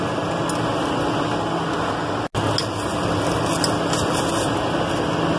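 Steady low room noise with a faint hum, and a few light clicks and taps as fingers handle the small parts of an opened Vivo Y19 smartphone; the sharpest click comes about two and a half seconds in. The sound drops out for an instant just before it.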